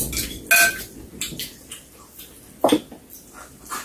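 A chopstick clinks against a small ceramic plate about a second in, with a brief ring. There are faint eating sounds and a short knock near three seconds.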